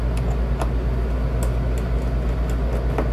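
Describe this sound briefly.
A few light, irregular clicks and ticks of a P5 pentalobe screwdriver and tiny laptop bottom-panel screws being handled, over a steady low hum.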